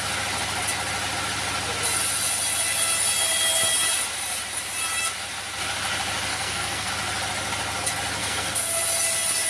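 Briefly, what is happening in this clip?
Engine-driven bandsaw sawmill running steadily.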